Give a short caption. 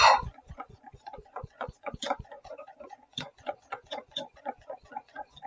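Wire whisk beating thick gram-flour (besan) batter in a stainless steel bowl, mixing in food colour.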